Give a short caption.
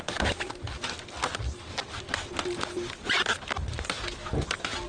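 A heavy blade chopping repeatedly into the soft, rotting trunk of a coconut palm.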